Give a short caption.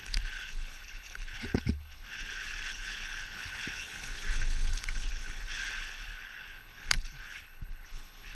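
Wind rushing over a helmet-mounted action camera as a mountain bike descends dirt forest singletrack, with steady tyre and trail noise. Sharp knocks and rattles from the bike and camera mount over bumps break through several times.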